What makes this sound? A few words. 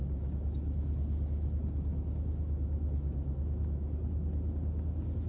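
vehicle interior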